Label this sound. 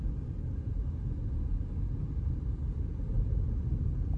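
car interior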